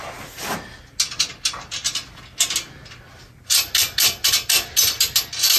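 Metal clicking from a folding steel-tube piano tilter's frame as it is screwed into place: a few scattered clicks, then a quick, even run of about six clicks a second near the end, like a ratchet.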